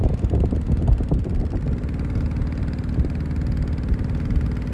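Boat engine running steadily under way, a low even hum, with uneven rushing noise in the first second and a half that then settles.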